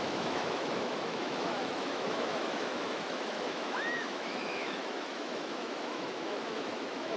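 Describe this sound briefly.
Ocean surf breaking on the shore.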